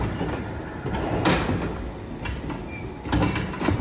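Scattered metal knocks and clanks from a steel cattle hoof-trimming crate holding a cow, with one sharp knock about one and a half seconds in and a cluster of smaller ones near the end.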